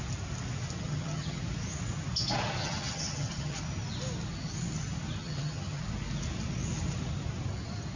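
Outdoor ambience: a steady low rumble, with short high chirps every couple of seconds and one louder call about two and a half seconds in.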